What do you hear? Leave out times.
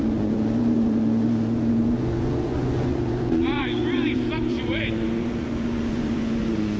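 A Sea-Doo GTX 170 personal watercraft's three-cylinder Rotax engine runs under way on the water, its pitch stepping down and back up several times as the throttle is eased and reopened. Under it is a steady rush of water and wind.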